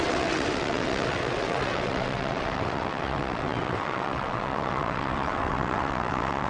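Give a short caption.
Jet airliner on short final passing low overhead to land.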